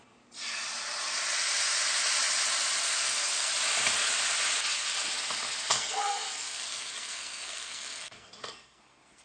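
Food sizzling as it fries in oil in a pan, with a few light knocks of a utensil against the pan. The sizzle starts abruptly about half a second in and cuts off abruptly near the end.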